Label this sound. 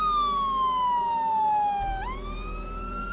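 fire engine siren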